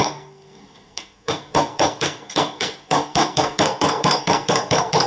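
Hammer blows punching the small pivot axles out of a Toyota C60 six-speed gearbox's shifter linkage, each strike ringing briefly. One blow, a pause of about a second, then a fast run of blows that speeds up to about five a second.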